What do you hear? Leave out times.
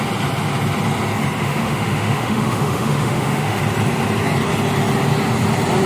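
Fiatagri 3650 combine harvester running under load as it cuts and threshes rice.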